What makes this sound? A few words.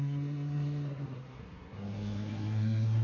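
engine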